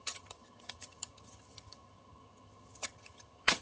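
Baseball cards being handled and slid into rigid plastic toploaders: a scatter of light plastic clicks and card-on-plastic slides, several in the first second or so and the sharpest one near the end.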